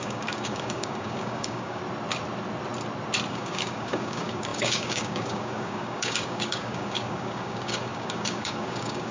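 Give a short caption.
Scattered light clicks and rattles of a metal-and-plastic wall dimmer switch, its wires and a screwdriver being handled while it is wired in a wall box, over a steady hiss.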